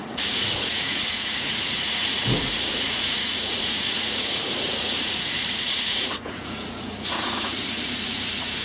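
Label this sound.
airbrush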